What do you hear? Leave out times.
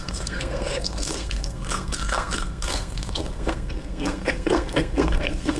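Crunching and chewing of battered deep-fried shrimp, many crisp irregular bites and crackles picked up close to the mouth, louder in places.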